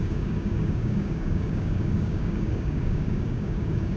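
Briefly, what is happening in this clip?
Steady low rumble of a Boeing 787-9 airliner's engines and rushing air, heard from inside the passenger cabin at a window seat during the approach.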